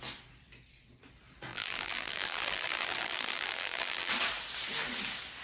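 Paper burger wrapper rustling and crinkling as it is handled, starting about one and a half seconds in and running for about four seconds.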